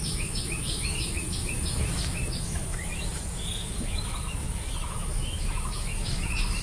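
Outdoor wildlife ambience: a rapid series of short high calls, about four or five a second, in two runs with a pause between, over a steady high insect-like drone and a low rumble.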